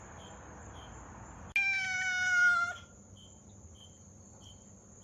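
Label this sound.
gecko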